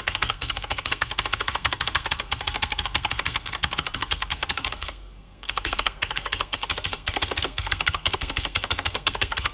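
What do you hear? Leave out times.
Typing on mechanical keyboards with clicky blue switches. It starts on an Ant Esports MK1200 Mini with YH blue switches, which has more bass.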